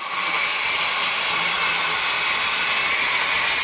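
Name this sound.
circular saw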